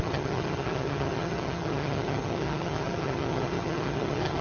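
Steady flight-deck noise of a Boeing 737-200 in its departure climb: air rushing past the cockpit and the drone of its Pratt & Whitney JT8D engines, with a steady hum underneath and a few faint ticks.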